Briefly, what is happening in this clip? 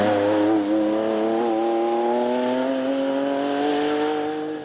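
Three rally cars passing one after another at full effort: a classic Porsche 911, a Renault 5 and an Opel Kadett. Each engine's pitch climbs as it accelerates and drops at each gear change.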